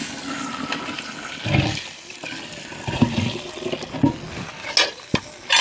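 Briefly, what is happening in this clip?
Strained tamarind and masa pulp being poured into a pot of hot piloncillo and cinnamon syrup.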